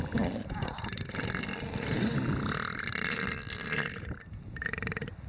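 Southern elephant seal calling with a rough, rapidly pulsed sound: one long stretch, then a shorter burst after a brief break near the end.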